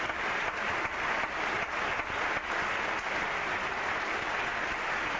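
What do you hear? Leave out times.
Theatre audience applauding steadily.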